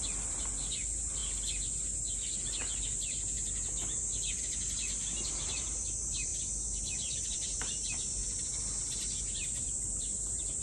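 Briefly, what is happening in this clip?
Steady high-pitched drone of insects, with scattered short bird chirps over it.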